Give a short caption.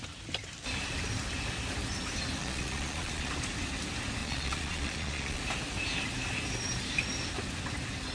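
Light knocks and clatter of plastic baskets and styrofoam boxes being handled.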